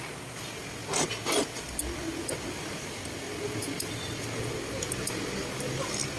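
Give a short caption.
Metal parts and tools clinking and knocking against each other and the steel workbench while a turbocharger cartridge is fitted into its cast-iron housing.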